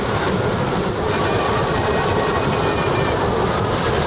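Steady rushing wind buffeting the microphone of a camera mounted on a hang glider in flight, with a faint high whistle in the middle for a couple of seconds.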